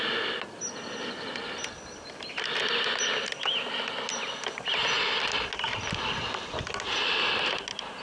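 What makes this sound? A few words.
breathing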